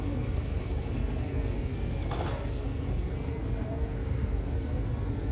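Lion dance drum and cymbals playing a fast, continuous roll.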